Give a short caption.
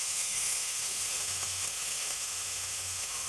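Crabs sizzling in a hot wok as lemon soda is poured over them in a thin stream: a steady frying hiss, with a low hum underneath.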